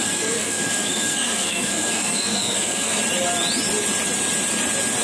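Aquarium filter running: a steady hiss of moving water and air with a faint constant whine.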